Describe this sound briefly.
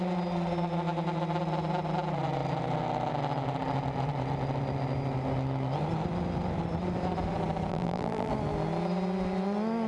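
DJI F450 quadcopter's four brushless motors and propellers whining, heard up close from a camera on the airframe.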